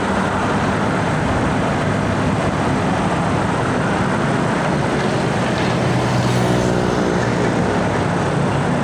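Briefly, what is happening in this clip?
Heavy diesel tanker trucks running close by as they roll slowly past, over steady road traffic noise.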